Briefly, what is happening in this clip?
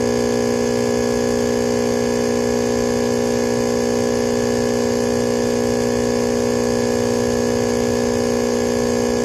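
Steady electrical hum with many overtones, unchanging throughout.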